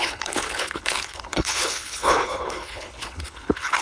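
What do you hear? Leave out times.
Foil wrapper of a Klondike ice cream bar crinkled and crumpled in the hands, an irregular run of crackles.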